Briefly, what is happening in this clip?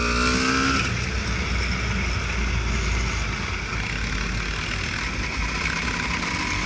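Honda CR250 two-stroke motocross bike being ridden off-road.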